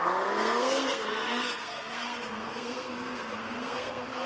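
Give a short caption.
Toyota Supra drift car's engine revving hard mid-drift, its pitch wavering up and down as the throttle is worked, with the tyres squealing and skidding.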